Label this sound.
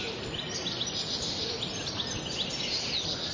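birdsong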